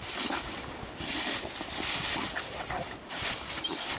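A Bernese mountain dog rolling and squirming on its back in snow: irregular bursts of snow crunching and swishing under its body, four or five of them.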